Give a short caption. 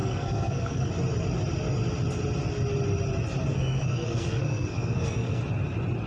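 Electric commuter train heard from inside the car as it slows into a station: a steady low rumble with a faint whine that slowly falls in pitch as the train slows.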